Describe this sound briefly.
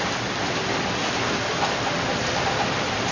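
Heavy rain falling steadily, with scattered sharper ticks of drops striking close by.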